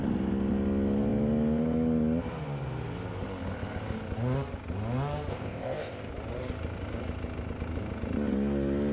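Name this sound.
dirt bike engine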